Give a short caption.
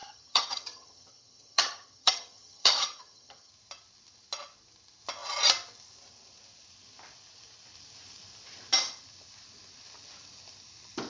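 Sliced onions frying in hot oil in a pan.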